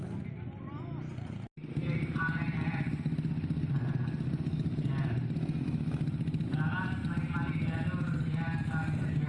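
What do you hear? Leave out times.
Several dirt bike engines idling and revving together at a start line, with people talking over them.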